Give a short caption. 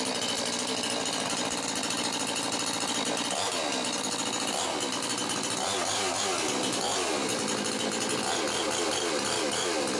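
STIHL-branded two-stroke chainsaw running on a test run after assembly, its engine revved up and down over and over.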